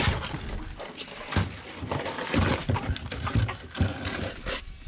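Irregular knocks and scrapes on the floor of an aluminium dinghy as a big mud crab is grabbed and scrabbles against the hull, several sharp hits among them.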